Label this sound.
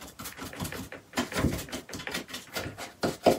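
paintbrush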